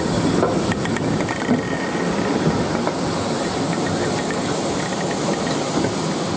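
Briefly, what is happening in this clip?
GWR Castle-class 4-6-0 steam locomotive 5043 Earl of Mount Edgcumbe moving slowly with steam hissing steadily.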